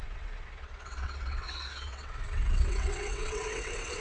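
Tata Ultra 1518 truck's diesel engine running at high revs on its own, with a pitch that rises about three seconds in as the rpm climbs. The racing comes from a crankshaft position sensor giving the engine no signal (fault code P0335), traced to a damaged sensor wire.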